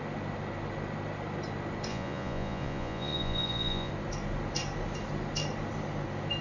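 Hot air rework gun blowing a steady whoosh onto a phone circuit board, heating it to melt the solder during a network IC replacement, over a low hum. A few light clicks come in the middle, with a short high beep about halfway.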